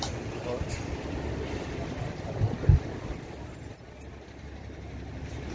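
Busy street ambience: indistinct voices of people around the food stalls over a steady low traffic rumble, with a short low thump about two and a half seconds in.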